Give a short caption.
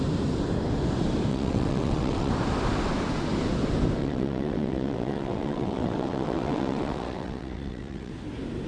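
Ocean surf washing onto the beach, with wind buffeting the microphone. The noise is steady and swells now and then as waves break.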